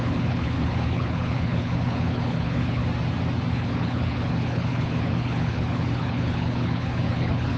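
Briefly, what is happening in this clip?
A steady low mechanical hum throughout.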